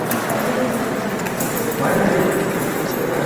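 Footsteps of several people walking on a hard hallway floor, sharp clicks over indistinct voices.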